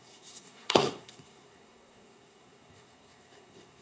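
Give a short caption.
Pen writing on paper, faint scratchy strokes.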